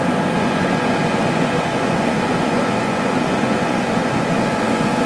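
Steady whirr and hiss of a running diesel air heater with its blower and burner going, holding an even level with a few faint steady hum tones.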